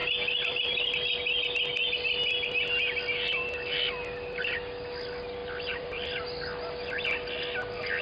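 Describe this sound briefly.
Two fast, whinnying trills, typical of a little grebe.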